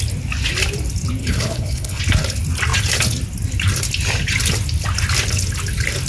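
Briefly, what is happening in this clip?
Water splashing and dripping in a metal basin as a hand washes and swishes something in it, with small splashes throughout.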